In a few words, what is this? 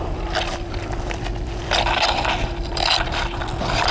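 scraping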